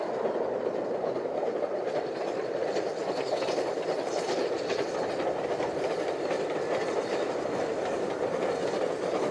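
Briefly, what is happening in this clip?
Great Western Railway pannier tank steam locomotive and its coaches running past: a steady rolling rumble of wheels on rail, with faint clicks of the wheels over rail joints.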